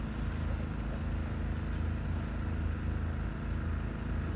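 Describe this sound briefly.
The diesel engine of a high-reach demolition excavator running steadily, a loud low drone at an even pitch.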